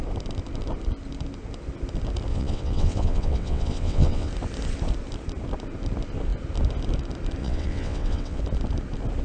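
Wind buffeting the microphone of a rider moving along on an electric scooter, a dense, gusty low rumble with road and traffic noise under it.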